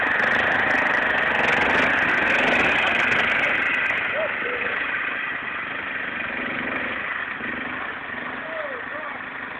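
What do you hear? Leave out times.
Engine of a John Deere riding lawn tractor running as it is driven off-road.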